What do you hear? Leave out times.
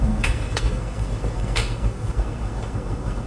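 Screwdriver clicking against the screws and plastic frame of a wall switch as it is unscrewed.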